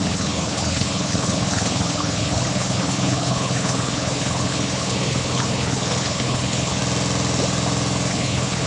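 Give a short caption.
Small engine running at a steady speed, driving a water pump that is draining the ditch, with muddy water rushing from the outlet.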